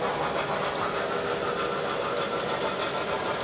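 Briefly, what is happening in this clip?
O scale model freight train running along the layout's track: a steady rumble of metal wheels on rail.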